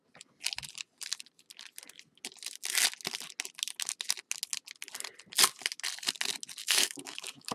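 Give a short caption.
A sealed trading-card box and its pack being torn open and handled: wrapper tearing and crinkling.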